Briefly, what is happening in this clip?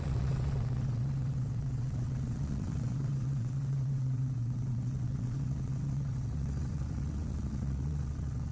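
Small boat's engine running steadily at low speed, a continuous low drone.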